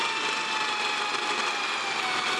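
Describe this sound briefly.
Electric drill running steadily, drilling through a fibre-cement roof sheet into the steel purlin beneath.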